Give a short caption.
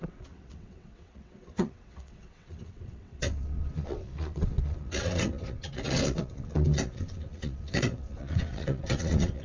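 A few light clicks.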